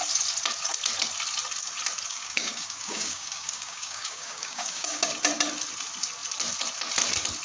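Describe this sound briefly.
Hot sesame oil sizzling and crackling in a pan, with dried red chillies, fennel seeds and freshly cut green chilli pieces frying in it.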